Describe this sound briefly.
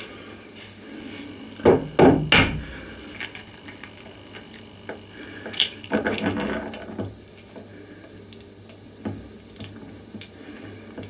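Sharp knocks and taps against a hard bathtub surface.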